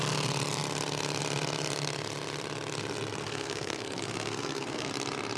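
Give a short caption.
Combustion engine and propeller of a radio-controlled scale Fokker D.V biplane running at flying power as the model takes off and flies overhead.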